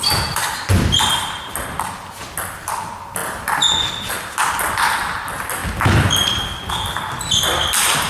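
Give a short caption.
Table tennis rally: the celluloid ball clicks repeatedly off the bats and the table, and each hit rings briefly with a high ping.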